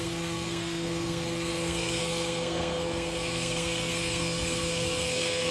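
Hydraulic scrap metal baler's power unit running steadily: a constant hum with a steady whine over a hiss.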